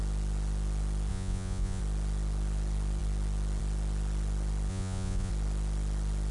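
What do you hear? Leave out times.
Steady electrical hum with a stack of low overtones over a faint hiss, unchanging throughout: background noise on the narration microphone while no one speaks.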